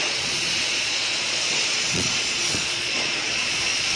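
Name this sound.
TIG welding arc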